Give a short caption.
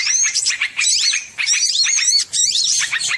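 Small-bird lure call (suara pikat burung kecil): a recording of many small birds chirping in a dense, nonstop chorus of quick high chirps and twitters, the noisy flock call bird hunters play to draw small birds in.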